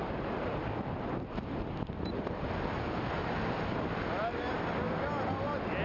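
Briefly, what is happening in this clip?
Wind rushing over the camera's microphone during parachute canopy flight: a steady, loud rush with a gusty low rumble.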